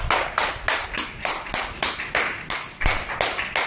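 A single pair of hands clapping steadily, about three claps a second.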